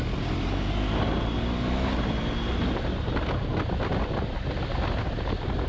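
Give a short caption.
Wind buffeting the microphone of a riding adventure motorcycle, over the engine and road noise.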